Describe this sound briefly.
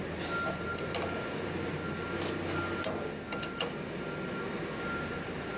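Open-end wrench clinking against brass air fittings while tightening them on an air tailgate cylinder.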